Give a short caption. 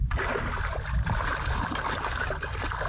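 A hooked bluefish thrashing at the surface on a tight line, throwing up water in two bouts of splashing.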